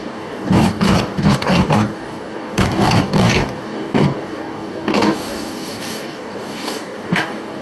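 Wooden rolling pin rolled and pressed over the rim of a fluted metal tart tin on a steel counter, trimming the overhanging pastry: two quick runs of clattering knocks, then a few single knocks, over a steady background hum.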